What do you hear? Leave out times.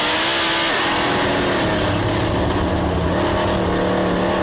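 Dirt late model race car's V8 engine at racing speed, heard from inside the car over loud tyre and wind noise.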